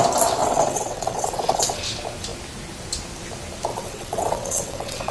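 Small hollow 3D-printed plastic treat ball being nudged by a cat across a hard floor: a second of soft rolling and clicking near the start, then a few scattered light clicks and rustles later.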